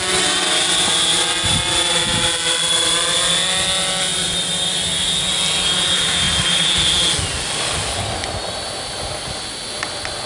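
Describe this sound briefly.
Tarot 680 Pro hexacopter's six electric motors and propellers buzzing in flight, with a pitch that wavers as they adjust.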